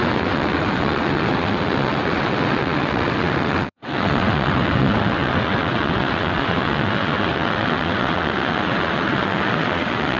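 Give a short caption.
Muddy floodwater rushing in a torrent.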